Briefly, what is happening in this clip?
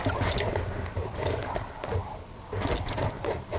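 Handling noise from the rifle and its thermal scope, picked up by the scope's built-in microphone. Scattered clicks, knocks and rubbing come as the rifle is swung and settled onto the target, over a low rumble.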